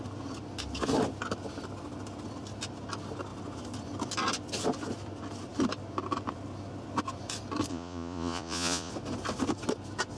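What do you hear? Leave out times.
Handling sounds of a small instrument case being taken apart: scattered clicks, taps and scrapes of a screwdriver, small screws set down and plastic side covers lifted off.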